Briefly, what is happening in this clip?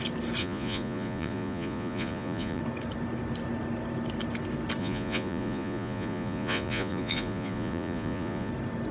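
Eating sounds of crab cooked in coconut milk being eaten by hand: scattered faint wet clicks and smacks of biting, chewing and picking at the shell.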